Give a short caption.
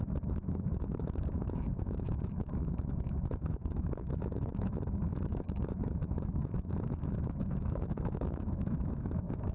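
Wind buffeting the microphone of a bike-mounted action camera at speed, mixed with mountain-bike tyres rumbling over a dirt track and the bike rattling over bumps in quick, irregular knocks.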